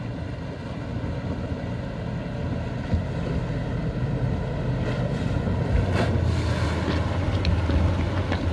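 Range Rover Sport's engine running as the SUV wades through a muddy flooded trail, growing steadily louder as it approaches, with water sloshing and washing around its wheels.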